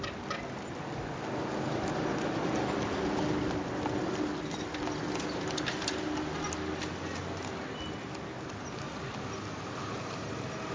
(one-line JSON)
{"title": "Santiago de Cuba, calle Alameda y Trinidad", "date": "2003-12-10 12:06:00", "latitude": "20.03", "longitude": "-75.83", "altitude": "9", "timezone": "America/Havana"}